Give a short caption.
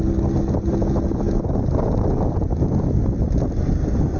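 Yamaha RX100's two-stroke single-cylinder engine running while the motorcycle is ridden on a road, under a steady rush of wind and road noise.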